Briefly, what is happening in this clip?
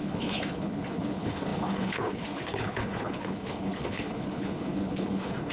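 A Rottweiler eating from a green plastic slow-feeder bowl.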